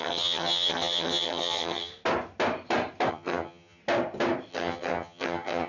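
Small bullet-style personal blender running with a high whine while its cup is pressed down, cutting off about two seconds in. A steady knocking beat, about three knocks a second, runs throughout and is the loudest sound once the motor stops.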